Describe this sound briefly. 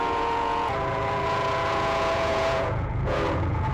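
Diesel locomotive air horns sounding loud chords of several notes over the low rumble of a passing train. The chord breaks off and changes abruptly several times, as short horn clips are cut together.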